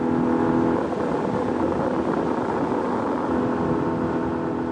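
Dinghy's outboard motor running steadily while the boat is under way across open water.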